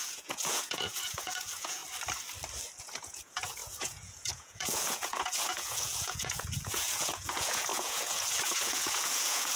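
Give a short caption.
Scattered knocks, clicks and rustles of juggling clubs being handled and of someone scrambling over rock and dry undergrowth.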